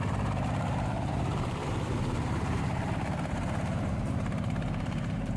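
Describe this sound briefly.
Boat tractor's 20 HP diesel engine running steadily.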